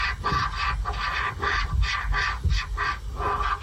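Felt-tip marker colouring in on paper: faint, short scratching strokes, about four a second.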